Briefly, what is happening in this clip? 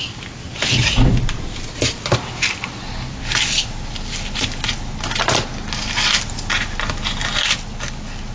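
Card stock and adhesive tape being handled while a shaker element is stuck onto a card: irregular rustles, scrapes and small clicks, with the occasional tearing sound of tape.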